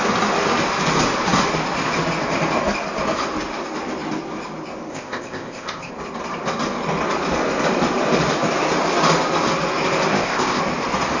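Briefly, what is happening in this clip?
Bowman 234 live-steam gauge O locomotive running round a tinplate track, its wheels clattering over the rail joints amid a steady hiss.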